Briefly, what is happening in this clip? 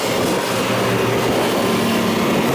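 Two Kubota DC70 Plus tracked combine harvesters, diesel engines running steadily as the machines crawl along on their tracks.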